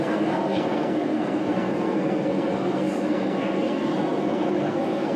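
A steady, loud rumbling noise that holds at an even level, with indistinct voices mixed in.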